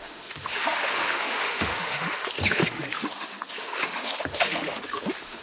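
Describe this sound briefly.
Kayak paddling.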